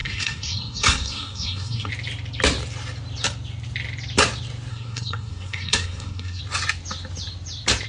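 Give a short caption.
A long-handled digging tool with a metal blade strikes hard soil, digging a hole.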